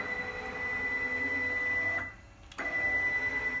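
Stepper motor driving the CNC router's gantry along its ballscrew: a steady whine with running noise, which stops for about half a second a little past two seconds in and then starts again.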